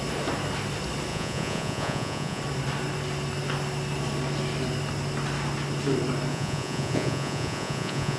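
Steady low mechanical hum of running building or plant machinery, like a ventilation fan, unchanging throughout.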